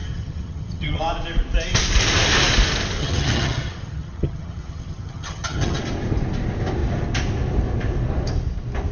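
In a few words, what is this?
roll-up door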